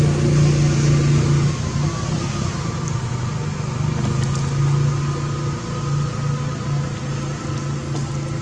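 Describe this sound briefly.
An engine running steadily nearby, a constant low hum.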